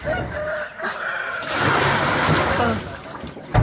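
Large black plastic tubs being handled in a pickup truck bed, with one loud thump near the end as a tub is set down.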